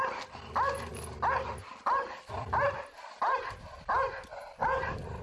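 Belgian Malinois giving a rapid run of short, high-pitched yelping barks, about two to three a second, with stretches of low rumble underneath.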